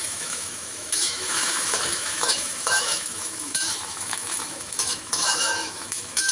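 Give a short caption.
Bok choy frying in a wok with a steady sizzle, while a metal spatula scrapes and clinks against the pan as the greens are tossed.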